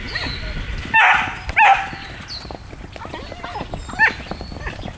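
A dog barks twice, loudly, about a second in, and gives a shorter yelp near four seconds. Horses' hooves thud softly on sand underneath.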